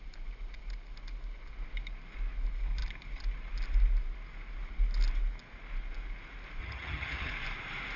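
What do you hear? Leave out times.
Wind rushing over a helmet-mounted camera and knobby tyres rolling over a dirt track on a descending mountain bike.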